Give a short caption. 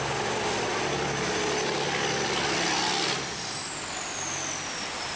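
Diesel engine of a steel cargo barge running at speed, with the rush of its bow wave and wake.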